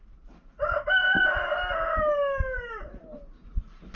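A rooster crowing once: one call of about two seconds, held steady and then falling in pitch at the end.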